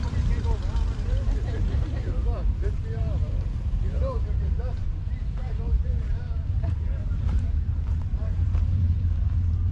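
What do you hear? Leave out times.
Low, gusting wind rumble on the microphone, with the faint, indistinct chatter of people talking in the background.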